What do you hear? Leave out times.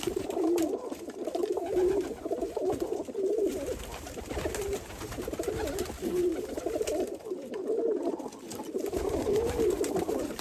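Many domestic pigeons cooing together, a continuous overlapping warble of low coos with scattered light taps.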